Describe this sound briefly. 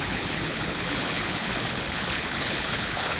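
Belanger Freestyler rollover car wash running over a car, its spinning brushes scrubbing the body under water spray: a steady rushing noise.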